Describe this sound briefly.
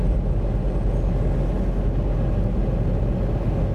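Cabin noise of a 2017 Ram 2500 Heavy Duty pickup cruising on the highway at about 60 mph under light throttle: a steady low drone of engine, drivetrain and tyres.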